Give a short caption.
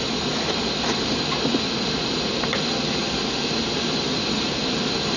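Small gas burner under a model steam boiler hissing steadily as it burns at full flame.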